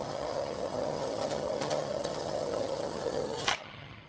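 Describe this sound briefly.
Skateboard wheels rolling on concrete.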